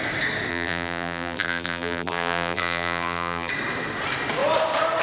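Badminton rally: rackets hit the shuttlecock several times in sharp clicks, while the players' shoes squeak in short high tones on the court floor.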